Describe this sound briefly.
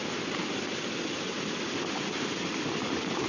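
Steady rushing of running water.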